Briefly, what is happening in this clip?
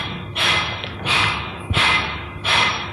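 Thin rice-and-coconut batter being poured into a non-stick pan.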